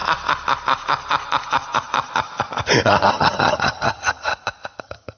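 Sinister cackling laugh, a rapid run of 'ha' pulses about five a second, rising again about two and a half seconds in and then fading out.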